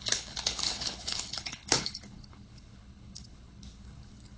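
Small clear plastic bag crinkling as fingers work it open to get at a piece of jewelry. Light crackles run for about two seconds with a sharper click near the end of them, then only a few faint rustles.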